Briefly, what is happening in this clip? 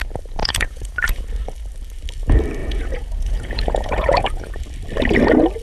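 Underwater sound heard through a speargun-mounted camera: a muffled wash of moving water and gurgling.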